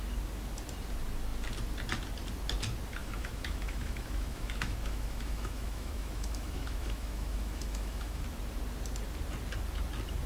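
Computer keyboard typing in short, irregular bursts of key clicks, over a steady low hum.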